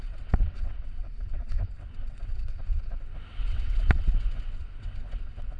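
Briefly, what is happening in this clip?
Downhill mountain bike ridden fast down a rough forest trail, heard from a helmet-mounted camera: wind buffeting the microphone, with repeated knocks and rattles of the bike over roots and rocks.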